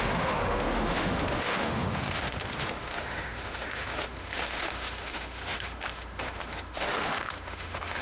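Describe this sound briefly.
A plastic sack being shaken open and handled, rustling and crinkling.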